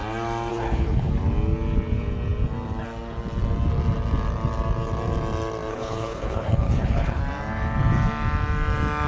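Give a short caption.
Radio-controlled model airplane in flight, its motor and propeller giving a steady pitched drone.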